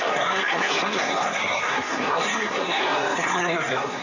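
Crowd chatter: many voices talking at once, none standing out, at a fairly steady level.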